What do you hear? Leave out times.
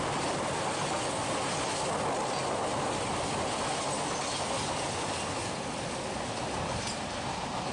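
Class 66 diesel-electric locomotive.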